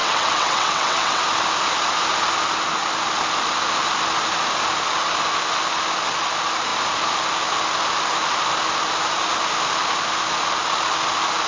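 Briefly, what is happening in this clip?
Steady static hiss with a faint low hum on the recorded audio of the analog FPV video downlink from a SkyHunter plane, continuous throughout.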